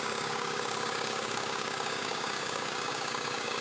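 Electric drill spinning a British Seagull outboard's flywheel magneto through a socket on the flywheel nut, running steadily at speed. This is the 'drill trick' spin-up, done to get the ignition points sparking again.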